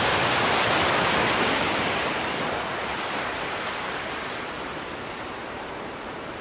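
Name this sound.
sea water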